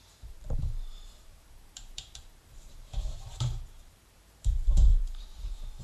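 Tabletop handling noises as a leather knife sheath, a plastic kitchen scale and a knife are picked up and set down on a cutting mat: several dull thumps with a few light clicks, the loudest thump about four and a half seconds in.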